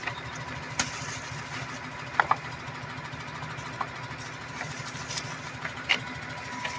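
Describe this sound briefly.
Wheel loader's diesel engine idling steadily, with several sharp knocks of rocks being set down on stones.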